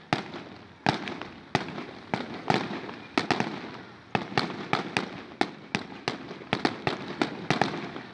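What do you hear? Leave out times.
A fireworks display.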